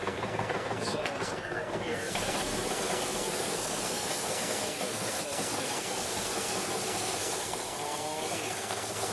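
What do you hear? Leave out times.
John Deere 2720 compact tractor's three-cylinder diesel engine running steadily under load as it drives its front-mounted rotary broom.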